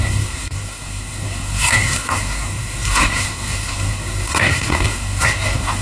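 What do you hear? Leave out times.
Kitchen knife slicing large green chilies and knocking on a wooden cutting board.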